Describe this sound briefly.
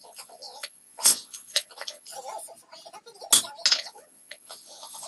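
A hammer strikes a steel hand punch held on a steel plate, stamping dimples into the metal.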